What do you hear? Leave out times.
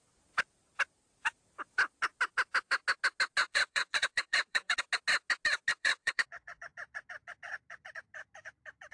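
Female chukar partridge calling.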